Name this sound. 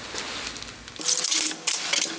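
center punch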